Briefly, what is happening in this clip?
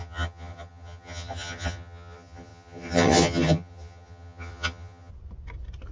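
A bench chisel pared by hand across softwood, the blade shaving and scraping the wood in soft strokes.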